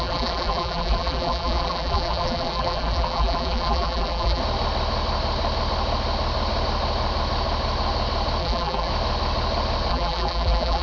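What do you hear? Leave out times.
A 2006 Mercedes MBE906 inline-six diesel engine idling steadily in its truck.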